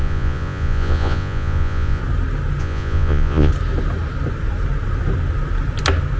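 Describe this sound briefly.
Steady low background rumble, with a few light clicks and knocks of hard plastic parts being handled.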